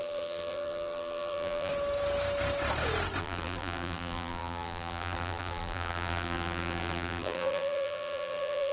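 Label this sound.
electric motor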